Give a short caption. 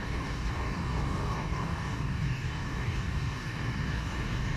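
Energica Eva electric motorcycle under way, its electric drive whining faintly, the pitch rising and falling with speed, under heavy wind and road rumble on the handlebar-mounted camera.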